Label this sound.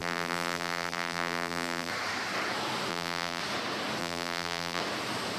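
welding machine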